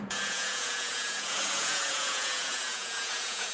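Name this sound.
welder, angle grinder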